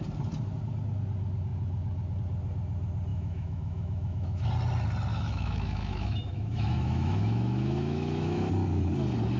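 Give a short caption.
Off-road vehicle's engine running under load on the trail.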